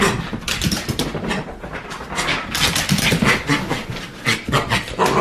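A freshly bathed dog doing zoomies: it scuffs against couch cushions, then its claws click and scrabble on a bare hardwood floor as it runs, in many quick irregular clicks and scuffles.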